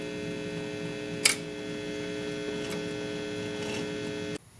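Steady electrical hum from a powered-up 1951 RCA Victor 45-EY-4 record player, with one brief click about one and a half seconds in. The hum cuts off suddenly near the end.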